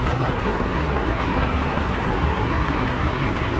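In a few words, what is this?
rain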